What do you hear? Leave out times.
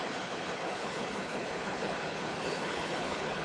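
Freight train of coal hopper cars rolling past at close range: a steady rumble and rattle of steel wheels on the rails.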